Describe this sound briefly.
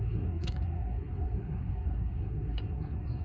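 A distant locomotive horn holds one steady note that slowly fades, over the low rumble of an approaching train. Birds chirp in short calls.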